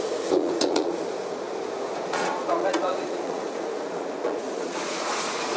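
Metal ladle scraping and clanking in a wok as chicken and vegetables are stir-fried, with steady sizzling. The sizzle swells to a louder hiss near the end.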